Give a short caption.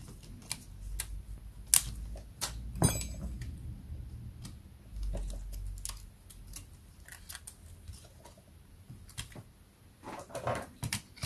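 Irregular sharp clicks and taps of small tools and plastic parts being handled while a Samsung Galaxy Tab A T295 tablet is taken apart, with a few stretches of low handling rumble.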